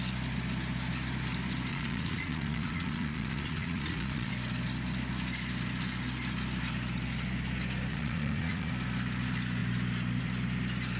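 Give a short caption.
Iseki TA 295 compact tractor's diesel engine running at a steady speed while driving a rotary hay tedder, with a constant hiss over the even engine note.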